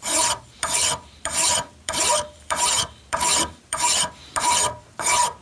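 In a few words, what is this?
rasp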